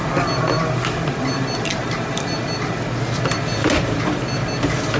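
Veterinary exam room background: a steady low equipment hum with faint short high beeps and scattered small handling clicks, and one sharp knock about four seconds in.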